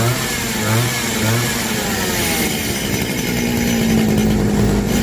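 Small two-stroke brush-cutter engine, rigged to drive a hydraulic pump, running under radio-controlled throttle. Its speed rises and falls several times, then holds steady for the last couple of seconds.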